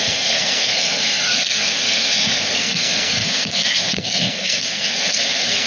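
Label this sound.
book pages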